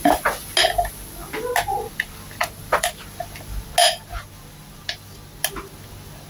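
Light clicks and knocks of a glass mixing bowl and silicone spatula as thick batter is scraped out into a frying pan: about eight irregular taps, the loudest about four seconds in.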